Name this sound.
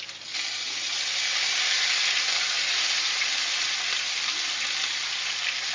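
frying food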